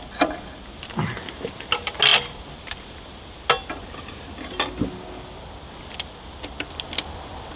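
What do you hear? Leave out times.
Irregular small metal clicks and clinks of hand tools and parts being handled on a tractor's exposed clutch and pressure-plate assembly.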